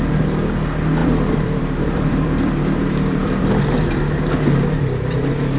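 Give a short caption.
Polaris RZR side-by-side's engine running steadily as it crawls over a rocky trail, with the rattle and clatter of the machine over stones.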